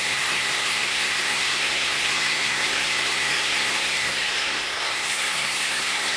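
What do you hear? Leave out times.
DeWalt angle grinder grinding down high spots and weld spatter ("buckshot") on a 6010 hot-pass bead on steel plate.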